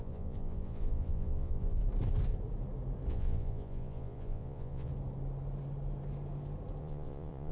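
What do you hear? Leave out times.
A 2009 Range Rover 3.6 TDV8 diesel V8 being driven, with a steady low engine and road rumble.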